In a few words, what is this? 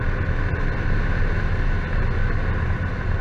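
go kart engine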